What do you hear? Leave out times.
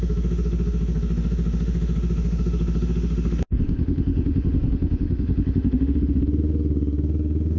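2019 Kawasaki Z400's parallel-twin engine through a Leo Vince LV10 slip-on exhaust, idling steadily.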